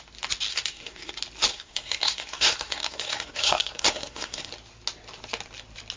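Pokémon booster pack's foil wrapper crinkling as it is torn open, a dense run of crackles that thins out after about five seconds.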